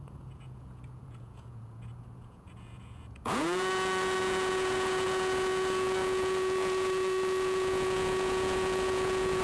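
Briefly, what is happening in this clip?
A few faint knocks.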